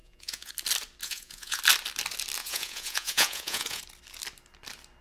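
Foil wrapper of a 2022 Bowman 1st Edition baseball card pack crinkling in the hands, with louder sharp crackles about two seconds and three and a half seconds in.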